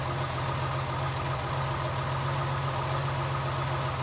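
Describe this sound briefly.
Porsche 911 (993) air-cooled flat-six with Varioram intake idling steadily.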